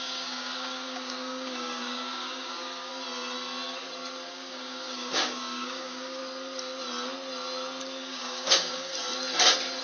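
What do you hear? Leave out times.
Machinery of a grab-bucket crane ship unloading gravel: a steady whining drone, broken by a few sharp knocks.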